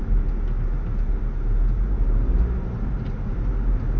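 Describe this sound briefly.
Car driving, picked up inside the cabin by the mirror dash cam's microphone: a steady low road and engine rumble.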